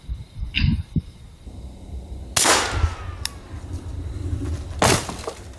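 Two gunshots about two and a half seconds apart, each with a short ringing tail, and a fainter sharp crack about a second in.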